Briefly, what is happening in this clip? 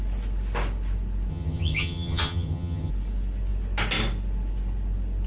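Scuffle on a tiled floor over a steady low hum: a few light knocks.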